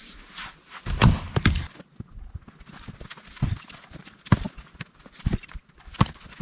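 Hatchet splitting kindling on a wooden chopping stump: sharp wooden chops, a quick cluster of the loudest about a second in, then single strikes about once a second.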